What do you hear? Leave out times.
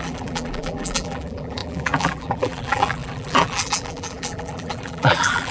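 Plastic bag crinkling and cardboard rustling as a wrapped box is pulled out of a shipping carton, with irregular clicks and a few sharper ticks.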